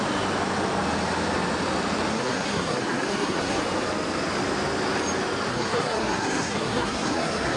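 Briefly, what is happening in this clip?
Liebherr articulated dump truck's diesel engine running steadily as the heavy truck drives, with the rumble of the machine on the move.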